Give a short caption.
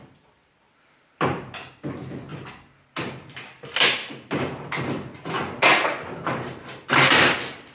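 A long metal pry bar knocking and prying at wooden ceiling panelling and battens during demolition.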